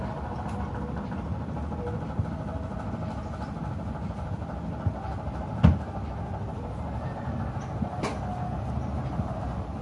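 A steady low rumble, with a sharp knock about six seconds in and a fainter click about two seconds later.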